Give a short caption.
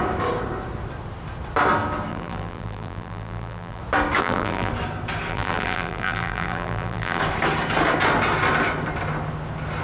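Corrugated sheet-metal roofing panel knocking and rattling against a steel scaffold as it is hauled up.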